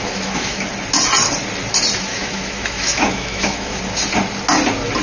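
Perforated steel spatula stirring and scraping a sizzling mix of flaked shark, grated coconut and onion in a steel kadai, irregular scrapes about once a second over a steady sizzle. The mix is being sautéed to drive off its moisture.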